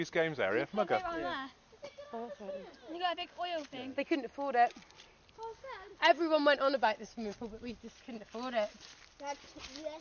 Walk Three: Muga and swimming pool
UK, 4 October 2010